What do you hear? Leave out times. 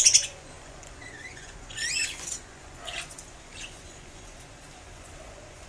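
Budgerigar calls.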